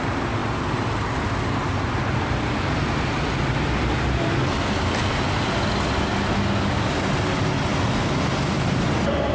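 Busy city street traffic, cars and motorbikes passing below with a steady rumble of engines and tyres.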